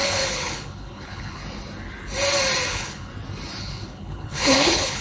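A woman breathing out forcefully three times, about two seconds apart, each a short rush of air. The exhales are timed to a yoga shoulder exercise, breathing out as the outstretched arms push backward.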